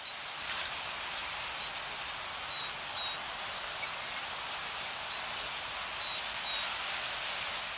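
Outdoor ambience: a steady even hiss with several short, high bird chirps scattered through it.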